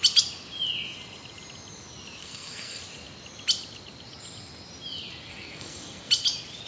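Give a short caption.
Forest ambience.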